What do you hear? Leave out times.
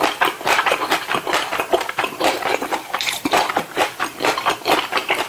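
Close-miked chewing of a mouthful of ramen noodles from budae-jjigae: wet, clicky mouth sounds that go on steadily with a few brief pauses.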